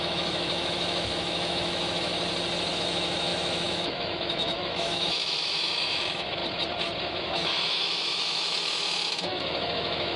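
Truck engine running steadily under load to drive a truck-mounted knuckle-boom crane's hydraulics while it lifts a concrete beam. The tone of the engine and pump shifts about five seconds in and again near the end as the boom is worked.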